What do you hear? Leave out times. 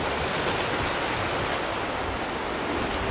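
Sea waves washing in among the rocks of a rocky shore.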